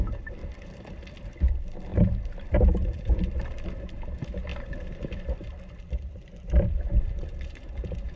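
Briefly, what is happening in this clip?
Underwater sound through a camera housing mounted on a speargun: a low, uneven rumble of moving water that swells and fades, with scattered clicks and knocks.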